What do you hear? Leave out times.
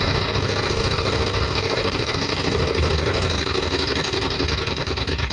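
Small twin-cylinder Stirling engine with glass tubes running with a steady rapid mechanical clatter from its flywheel and linkage.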